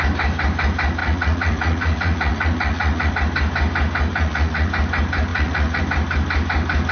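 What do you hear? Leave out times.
Small old tractor engine idling steadily with a fast, even chugging beat.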